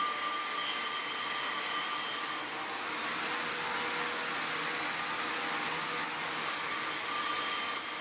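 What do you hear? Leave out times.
Steady hiss of a TIG welding arc on a pipe joint, with a steady hum underneath.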